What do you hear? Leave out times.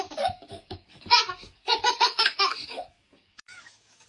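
A toddler laughing hard in quick bursts of belly laughs and giggles.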